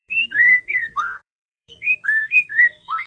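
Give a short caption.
Young white-rumped shama singing: four bursts of fast, warbling whistled notes sliding up and down, with short silent gaps between them. A single sharp click comes after the first burst.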